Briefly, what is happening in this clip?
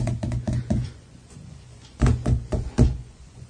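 A cat shifting inside a cardboard box, bumping and scraping the cardboard: three bursts of soft knocks and taps.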